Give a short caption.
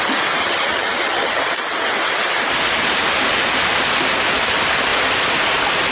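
Steady rain shower falling on grass, garden foliage and a wet concrete patio with puddles, with scattered sharper drop ticks.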